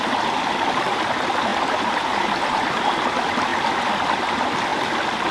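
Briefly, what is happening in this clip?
Small stream running steadily over rocks: an even rushing and trickling of water that holds the same level throughout.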